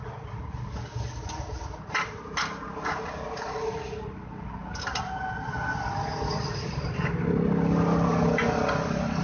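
Metal knocks and scrapes as a copper-wound motor stator is worked into a finned aluminium motor housing, with two sharp clinks about two seconds in. A low droning hum in the background grows louder about seven seconds in.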